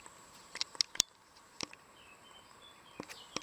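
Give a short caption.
Kittens' claws and paws scrabbling on a wooden barrel and wagon wheel as they climb.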